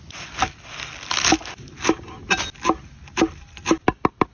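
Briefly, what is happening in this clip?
Meat cleaver chopping through lamb ribs on a wooden stump block: a series of sharp chops.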